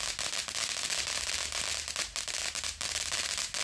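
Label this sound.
firework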